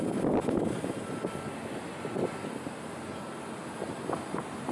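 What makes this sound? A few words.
airport ambience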